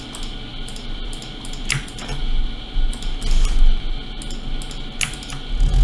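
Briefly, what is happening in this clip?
Irregular clicks of a computer keyboard and mouse.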